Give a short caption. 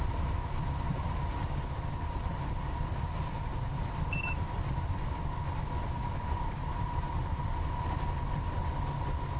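Cab interior of a Vossloh G 1206 diesel-hydraulic locomotive under way: a steady, loud low rumble of engine and wheels on rail, with a constant whine near 1 kHz.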